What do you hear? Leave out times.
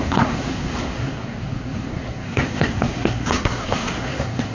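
Dogs playing together.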